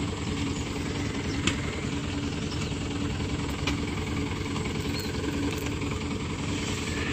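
Dump truck's diesel engine idling steadily, with a few faint clicks.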